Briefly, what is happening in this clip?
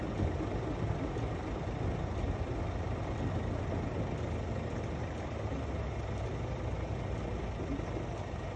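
Heavy diesel tipper truck engine idling close by, a steady low rumble.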